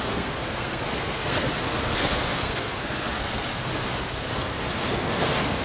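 Ocean surf washing over rocks in a steady wash of noise with a few louder surges, and wind rumbling on the microphone.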